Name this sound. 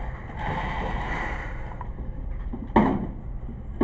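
gunshot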